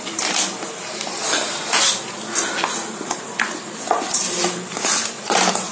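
Hands kneading roti dough in a metal mixing bowl: irregular knocks, clunks and scrapes as the bowl shifts and rings under the pushing. The loudest cluster of knocks comes shortly before the end.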